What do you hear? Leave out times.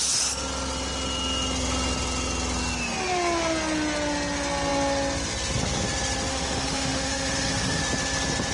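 Engine-driven machine running with a loud airy hiss.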